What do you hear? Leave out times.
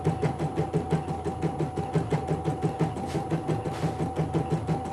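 CNY computerised embroidery machine stitching a design during a test run after repair: rapid, even needle strokes over a steady motor whine that shifts up and down in pitch in steps a few times as it works.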